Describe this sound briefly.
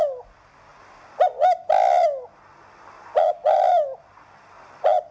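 Spotted dove cooing.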